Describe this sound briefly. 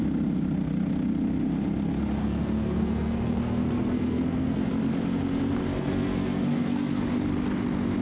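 Onboard sound of a Briggs & Stratton single-cylinder four-stroke racing kart engine running hard at speed.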